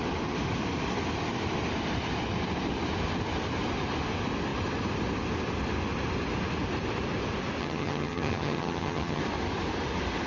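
Ocean surf breaking and washing in the shallows: a loud, steady rush of noise that sets in suddenly and does not let up.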